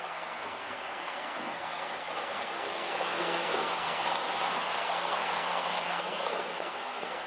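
Model Midland Mainline HST train running past on a model railway track. Its running noise swells from about two and a half seconds in and fades again near the end.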